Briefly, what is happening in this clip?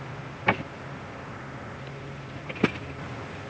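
Handling noise of a square MDF board on a workbench.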